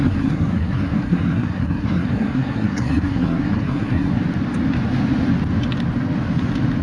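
A truck driving, heard from inside the cab: a steady low rumble of engine and road noise.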